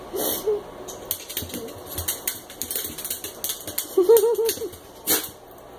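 A dog's claws clicking and scratching on a tile floor and against the bottom of a glass storm door, with a quick string of short, high yips about four seconds in and a single louder knock just after.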